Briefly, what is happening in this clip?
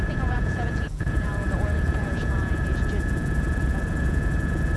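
Helicopter running, heard from aboard.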